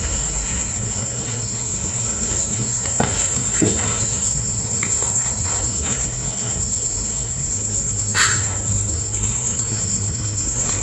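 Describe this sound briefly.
Night insects trilling: one steady high-pitched note that never stops. A few scattered short clicks and scuffs sound over it.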